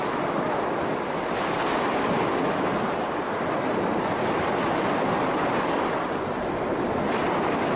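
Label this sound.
sea waves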